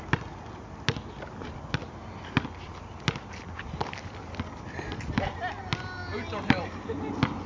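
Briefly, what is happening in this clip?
Basketball being dribbled on an asphalt lot.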